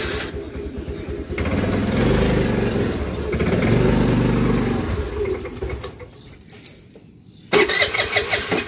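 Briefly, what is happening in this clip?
Honda Activa scooter's single-cylinder engine starting with a sudden loud onset and running as it pulls away.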